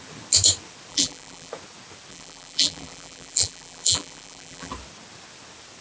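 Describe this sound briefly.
Computer mouse clicking: about twenty short, sharp clicks at irregular spacing, some in quick pairs, with near silence between them.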